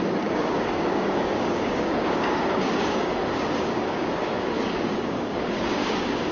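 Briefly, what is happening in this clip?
R32 subway train pulling out of the station, its wheels rumbling and clattering over the rails.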